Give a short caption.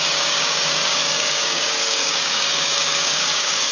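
Electric motor of a workbench power tool running at a constant speed: a continuous hiss with a steady hum that does not change in pitch or level.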